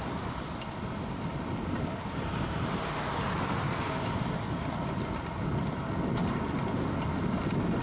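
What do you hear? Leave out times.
Wind buffeting the microphone of a handlebar-mounted GoPro on a moving bicycle, a steady low rumble mixed with road noise.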